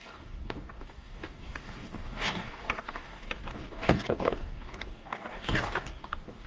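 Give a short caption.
Knocks and rustles of gear being handled on a stand-up paddleboard.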